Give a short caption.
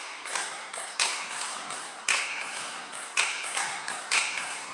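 Table tennis ball hit back and forth in a backhand topspin rally, the ball cracking off the bats, one a Donic Acuda S3 rubber on a Butterfly Primorac Carbon blade, and bouncing on the table in a quick, even rhythm.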